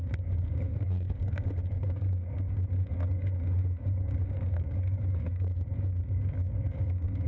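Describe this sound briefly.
Steady, loud low rumble of wind and road vibration picked up by a seat-post-mounted GoPro Hero 2 as the bicycle rolls along paved trail, with faint small knocks from bumps in the surface.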